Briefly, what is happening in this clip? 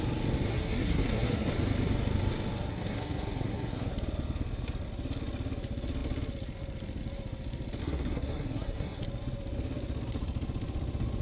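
Dual-sport motorcycle engine running while riding.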